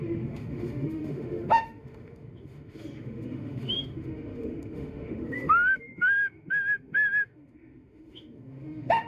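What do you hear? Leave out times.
Birds calling over the rooftops: two quick runs of short, clear whistled notes and several high calls that fall in pitch.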